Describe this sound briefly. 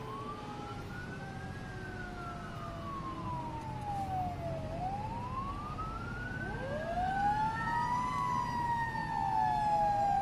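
Fire engine siren heard from inside the cab.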